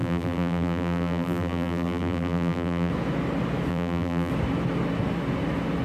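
A steady low hum with a hiss over it, an unchanging machine-like drone, with no distinct taps or knocks standing out.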